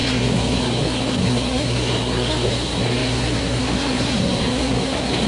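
Steady electrical mains hum with hiss, the background noise of an old 1980s videotape recording; nothing else stands out.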